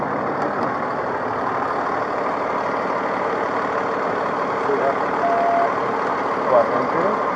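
Fire engine's diesel engine idling with a steady rumble and hiss close by. A short beep sounds a little over halfway through.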